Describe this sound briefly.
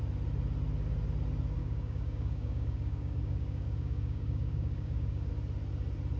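Nissan Skyline GT-R BNR34's RB26DETT twin-turbo straight-six, fitted with a MINE's front pipe, metal catalyzer and Silence VX PRO titanium muffler, heard through its exhaust while idling steadily and being free-revved.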